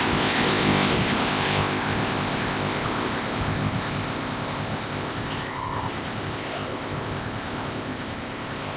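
Ocean surf breaking and washing over rocks below a cliff: a steady, loud rush of waves.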